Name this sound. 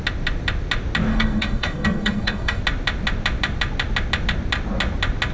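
ratchet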